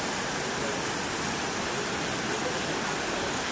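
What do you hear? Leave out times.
Waterfall: water rushing steadily over rocks, loud and even throughout.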